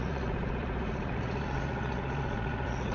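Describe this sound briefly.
Tractor engine running at a steady speed, a continuous low drone.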